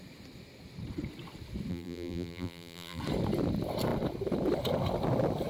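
Water splashing as a swimmer strokes and kicks through a river pool, getting louder about halfway through.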